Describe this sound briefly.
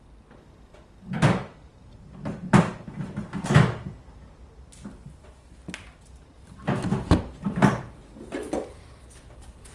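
DeWalt DCD796 cordless drill's plastic body being handled, turned over and set down on a wooden tabletop: irregular knocks and clicks with short scrapes, a dozen or so spread through.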